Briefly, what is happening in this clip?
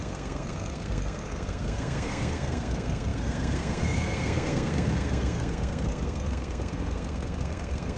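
Radio-controlled model excavator's electric motors whining, the pitch rising and falling as the boom and bucket move, in two spells.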